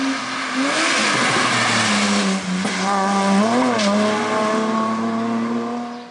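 Historic BMW 3 Series rally car engine at high revs. The pitch drops as the car slows for a tight junction, with a sharp crack in the middle, and a brief rise in revs as it is driven hard through the corner. The engine note cuts off about six seconds in.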